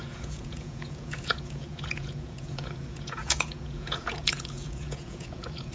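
Person chewing a mouthful of chunk cornstarch, with scattered soft crunches and clicks over a steady low hum.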